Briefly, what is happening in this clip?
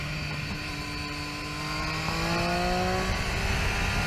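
Triumph Street Triple R's 765 cc three-cylinder engine heard from onboard at track speed.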